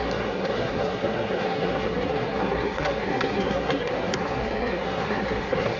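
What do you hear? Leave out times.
Steady machine hum with a constant mid-pitched tone, and a few sharp clicks as a screwdriver works the screw terminals of a relay box's wiring block.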